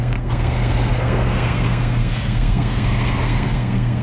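Steady low hum of room noise, with a faint soft brushing from about a second in as a hand drags across a painted wall in a slow arc.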